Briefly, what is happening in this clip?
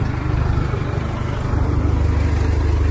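Engine of a light box truck idling close by.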